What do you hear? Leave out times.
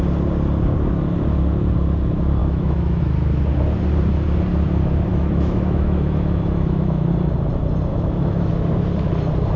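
ATV engine running steadily under way, its pitch rising and falling a little, with wind buffeting the microphone.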